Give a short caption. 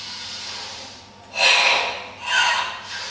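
Forceful, hissing breathing of a karateka performing the Goju-ryu kata Tensho.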